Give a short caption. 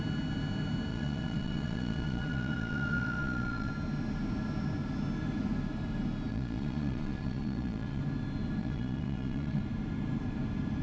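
Cabin noise of a Boeing 767-400ER in flight, heard from inside the forward cabin: a steady rush of airflow under the even hum and whine of its General Electric CF6 turbofans.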